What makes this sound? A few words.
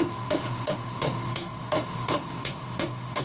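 hammer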